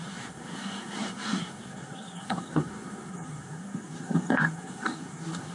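A cloth wiping across a wooden workbench, followed by several light knocks and clicks of gloved hands and small parts on the bench, the loudest a little past the middle.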